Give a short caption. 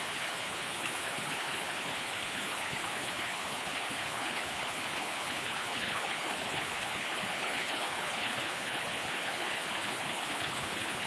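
Heavy rain pouring down steadily in a storm, a dense, even hiss.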